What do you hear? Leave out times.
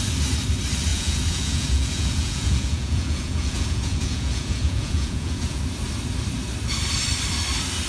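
Loaded coal wagons of a freight train rolling past: a steady low rumble of wheels on rails.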